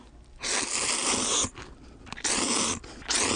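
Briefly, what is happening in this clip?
Close-miked eating of crab ramyeon.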